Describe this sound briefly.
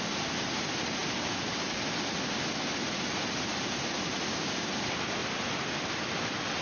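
Swollen floodwater pouring over a dam and churning through rapids.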